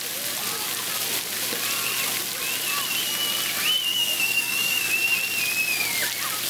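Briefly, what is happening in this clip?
Children's voices shouting and squealing over the steady hiss and splashing of water jets at a splash pad.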